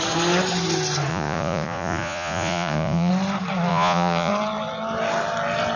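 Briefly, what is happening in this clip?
Drift cars sliding through a corner: engines revving hard, their pitch rising and falling as the throttle is worked, with tyres squealing.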